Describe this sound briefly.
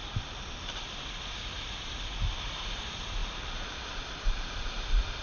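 Steady rushing of turbulent water below a dam.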